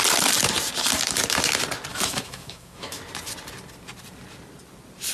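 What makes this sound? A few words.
card pack wrapper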